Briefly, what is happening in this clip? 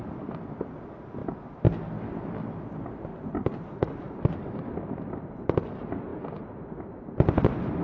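Fireworks exploding.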